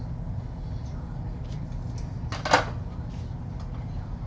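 Trading cards and a torn foil pack being handled on a tabletop mat: a few faint clicks, then one brief, louder rustle about two and a half seconds in, over a steady low hum.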